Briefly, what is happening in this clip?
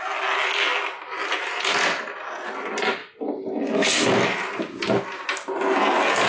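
Marbles rolling along wooden plank tracks of a chain-reaction machine, in long stretches of rolling broken by sharp clacks of marbles, wooden blocks and dominoes knocking and toppling.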